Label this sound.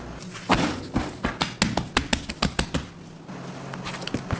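dough scraper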